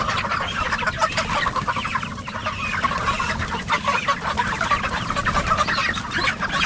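A crowded flock of chickens clucking constantly, many short calls overlapping, as people reach in among them to catch one.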